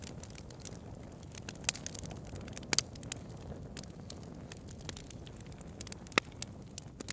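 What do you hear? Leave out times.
Wood fire in a fireplace crackling: irregular sharp pops and snaps over a steady low rumble.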